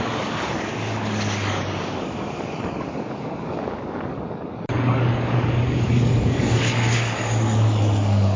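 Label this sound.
turboprop aircraft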